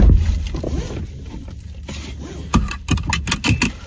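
A dull thump just after the start, then a quiet stretch and a short cluster of crinkles and clicks from a plastic takeout bag being handled near the end.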